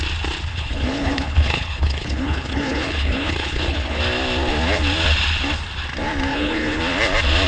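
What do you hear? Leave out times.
Off-road dirt bike engine under way, its pitch rising and falling with the throttle, over heavy wind buffeting on the helmet-mounted microphone.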